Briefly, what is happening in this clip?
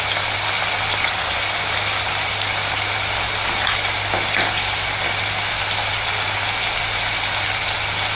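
Battered pumpkin fritters deep-frying in hot oil in a kadhai: a steady sizzle, with a few faint clicks now and then.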